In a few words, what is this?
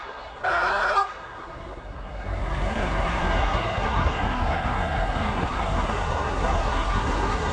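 train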